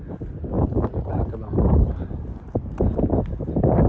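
Footsteps on pavement, several thudding steps in an uneven walking rhythm, with wind buffeting the microphone.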